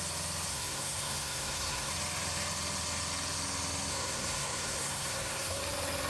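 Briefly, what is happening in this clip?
D&L 1224 swing blade sawmill running, its engine-driven circular blade sawing through timber with a loud, even hiss over a steady engine hum.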